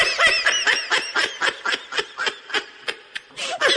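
A person laughing in rapid, high-pitched snickers, about five a second. The laughter thins out after about three seconds and picks up again just before the end.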